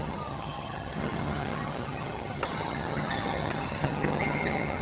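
Badminton doubles play: sharp knocks of racket hits and players' feet on the court, one about halfway through and a quick cluster of three near the end, over a murmur of voices.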